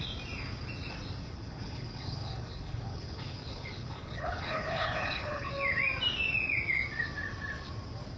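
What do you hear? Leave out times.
Orange-headed thrush (anis merah) singing in three separate bouts of varied, rich whistled phrases.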